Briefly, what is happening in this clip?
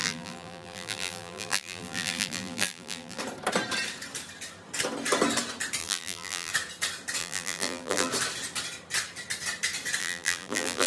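Steel chaff-cutter blade blanks clanking against each other and against the press die as they are handled and stacked.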